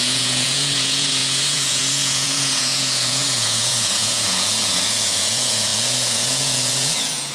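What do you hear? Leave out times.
Pulling-tractor engines running flat out under load while dragging a weight-transfer sled. First a Minneapolis-Moline pulling tractor's engine note wavers up and down.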